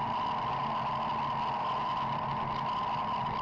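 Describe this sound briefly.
Car cruising at steady speed, its engine and road noise heard from inside the cabin as a loud, unchanging drone.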